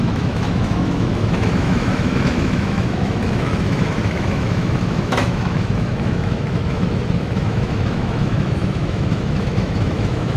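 Steady rumble of riding on an old Vespa scooter: engine and wind noise with no change in pace. A single sharp click comes about halfway through.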